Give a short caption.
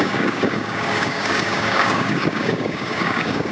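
Diesel freight locomotives running, with the rumble of wheels on rail, as one locomotive pulls away and another approaches.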